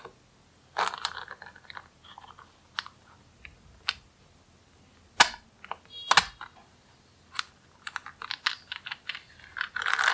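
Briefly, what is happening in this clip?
Small magnetic balls clicking sharply as they snap together one after another, at an uneven pace, with a few short rattling runs of many balls clacking at once.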